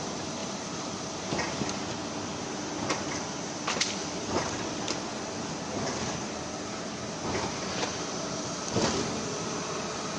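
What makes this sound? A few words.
veneer cutter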